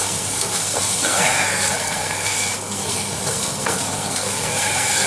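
Chicken, napa cabbage and onion sizzling faintly in a frying pan, stirred with chopsticks, with a light tick about three and a half seconds in.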